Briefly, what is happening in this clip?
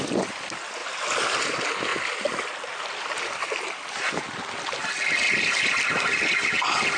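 Seawater lapping and trickling among shoreline rocks, with a few light clicks.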